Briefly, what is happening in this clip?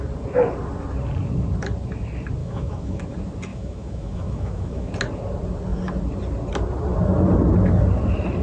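Mostly quiet room tone while a Helicoil thread insert is wound in by hand with its insertion tool, with a few faint scattered clicks.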